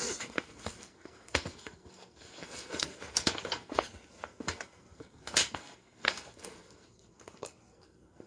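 Paper rustling and crinkling in short, irregular bursts as a paper gift bag and its wrapping are handled.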